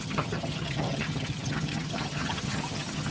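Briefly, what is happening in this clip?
Flour-dredged fish fillets deep-frying in hot oil in a pot: a quiet, steady sizzle with many small crackling pops.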